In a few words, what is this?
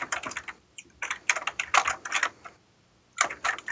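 keyboard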